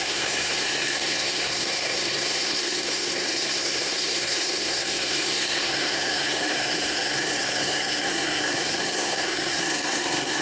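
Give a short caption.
Small Stirling engine running steadily at speed on an HHO torch flame, a continuous mechanical whir over the hiss of the flame, as it spins a tiny DC motor used as a generator.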